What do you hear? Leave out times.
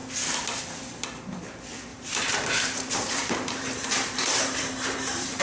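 Footsteps in flip-flops on a stage floor as someone gets up from a wooden folding chair and walks, with scattered scuffs and knocks.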